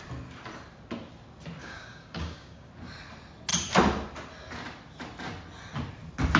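A door opening with a sharp knock about three and a half seconds in, followed by footsteps on the stage floor near the end.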